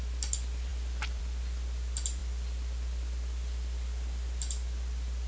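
Computer mouse clicking three times, a couple of seconds apart, each click a quick double tick, over a steady low hum.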